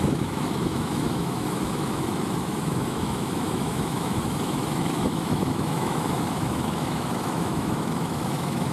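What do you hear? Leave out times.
Engines of outrigger fishing boats running steadily, mixed with the wash of heavy surf.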